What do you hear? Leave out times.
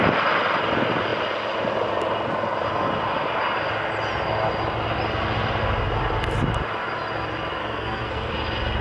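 AgustaWestland AW159 Wildcat helicopter running on the runway and lifting off: its twin turboshaft engines whine steadily over the noise of the main rotor.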